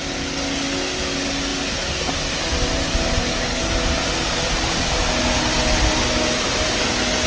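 Rushing water of a small waterfall falling into a pool: a steady hiss that grows gradually louder as it is approached, with a few low bumps underneath.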